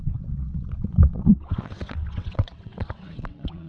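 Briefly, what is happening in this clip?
Swimming-pool water and a swimmer heard through a camera held underwater: a muffled low rumble with knocks and gurgling as he moves.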